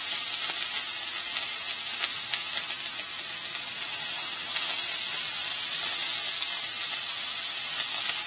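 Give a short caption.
Bacon strips frying on a hot enamel-coated Weber gas-grill griddle plate: a steady sizzle with scattered crackles of spitting fat.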